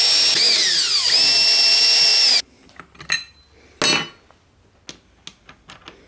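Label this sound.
cordless drill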